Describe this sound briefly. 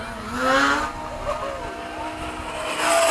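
Electric ducted fan of a Freewing 80mm MiG-21 model jet whining in flight.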